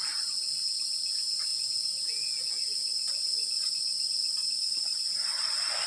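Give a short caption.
Steady night chorus of crickets and other insects, a constant high-pitched trill. Over it come soft rustles of tent fabric being handled and a few sharp clicks.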